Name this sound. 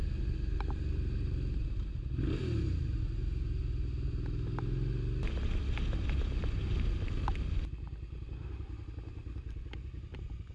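motorcycle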